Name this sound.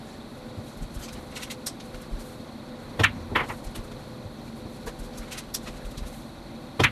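pool balls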